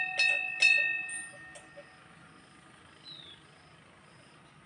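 Hanging Hindu temple bell rung three times in quick succession, its ringing dying away over about two seconds.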